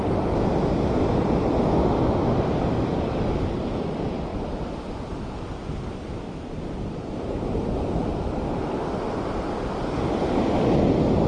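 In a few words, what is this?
ocean waves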